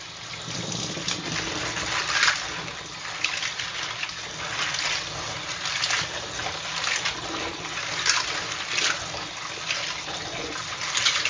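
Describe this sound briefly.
Kitchen tap running into a stainless-steel sink while clams are rubbed and rinsed by hand in a metal colander, with frequent small clicks of the shells knocking together. This is the clams being washed free of sand.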